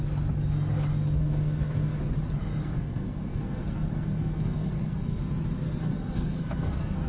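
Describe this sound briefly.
Steady air-handling noise in an airliner boarding bridge with a faint steady whistle.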